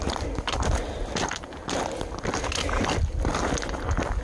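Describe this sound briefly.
A hiker's footsteps crunching on a rocky, gravelly trail at a steady walking pace.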